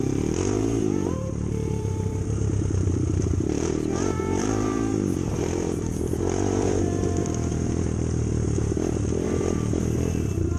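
Kawasaki KLX trail bike's single-cylinder four-stroke engine being ridden, its revs rising and falling several times as the throttle is worked.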